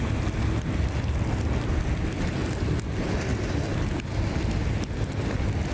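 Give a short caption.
Loud, continuous wind buffeting on the microphone, with a steady rain-like hiss, while riding a bicycle through falling snow.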